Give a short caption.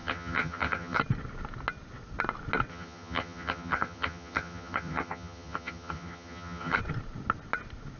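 Cannondale mountain bike ridden over a rough woodland trail: the frame and drivetrain rattle and clatter with frequent sharp knocks as the tyres hit roots and bumps, over a low rolling rumble.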